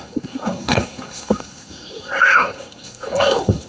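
Hands handling and picking apart a dried-out succulent, giving a sharp click about a second in and a few small ticks. A short high-pitched call sounds around the middle.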